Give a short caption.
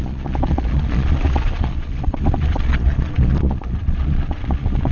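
Wind rumbling on an action camera's microphone while a mountain bike descends a rough, bumpy track, its frame and parts rattling with many quick clicks and knocks from the bumps.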